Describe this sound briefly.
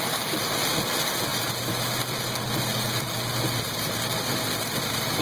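Heavy rain beating steadily on a moving car, heard from inside the cabin.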